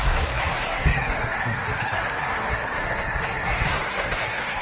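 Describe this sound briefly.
Audience applauding, starting suddenly and holding steady.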